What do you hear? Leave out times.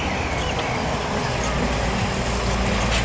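Bus engine running steadily with a low rumble, heard with street traffic noise and a few faint clicks.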